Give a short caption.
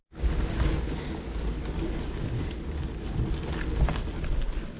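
Mountain bike being ridden on a dirt trail: a steady rumble of wind on the handlebar microphone and tyres rolling over dirt, with scattered small knocks and rattles from the bike.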